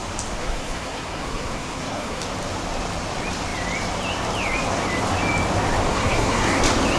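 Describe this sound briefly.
Steady rain falling, with scattered drop ticks.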